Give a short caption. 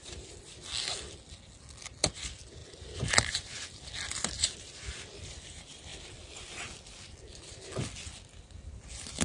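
Crisp snapping and tearing of bok choy stems and leaves picked by gloved hands, in scattered separate snaps.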